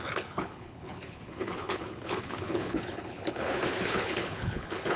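Cardboard box and plastic packaging being handled: a box lid sliding off, with rustling and irregular clicks and scrapes of card and clear plastic blister trays.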